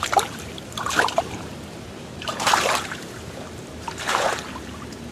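Water splashing in three short bursts, about a second and a half apart, the middle one the loudest, as a caught fish thrashes at the surface or in the landing net.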